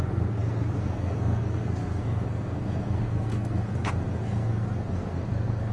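Steady low engine rumble at an even level, with a brief click about two-thirds of the way through.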